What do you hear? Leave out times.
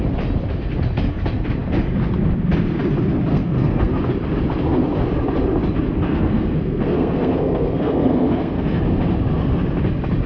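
Sri Lanka Railways passenger train running along the line: a steady rumble with a dense run of clicks and rattles from the wheels and carriages.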